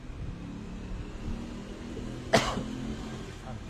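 Car engine running at low revs in the street, a steady low hum, with one brief sharp sound, the loudest thing, about two and a half seconds in.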